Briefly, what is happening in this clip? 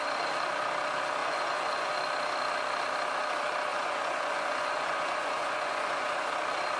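Milling machine running steadily.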